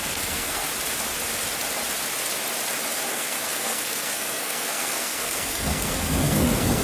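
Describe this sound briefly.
Steady rainfall with rumbling thunder.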